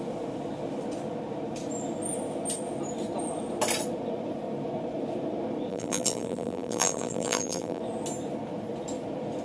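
Light, irregular clinks and taps of steel tools and bar stock against a steel block, about a dozen in all, some with a brief high ring, over a steady low background noise.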